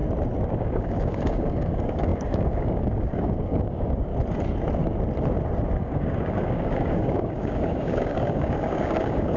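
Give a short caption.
Nukeproof Mega mountain bike descending a loose gravel track: heavy wind buffeting on the microphone over the rumble of tyres on stones, with many small clicks and rattles from the bike.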